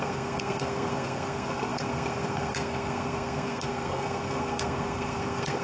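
Keypad buttons pressed one at a time: about six sharp clicks at uneven intervals, the loudest nearly three seconds in, over a faint steady hum.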